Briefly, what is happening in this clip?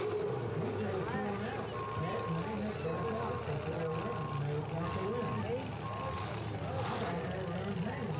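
Engines of a demolition derby car and heavy equipment running on the track.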